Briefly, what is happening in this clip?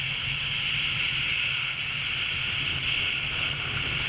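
Loud, steady rush of wind over a helmet camera's microphone as a speed rider flies on skis under a small speed wing.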